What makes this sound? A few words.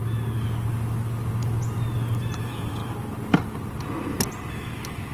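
bird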